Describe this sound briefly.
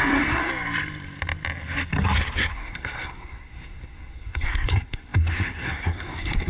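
Motocross bike engine revving.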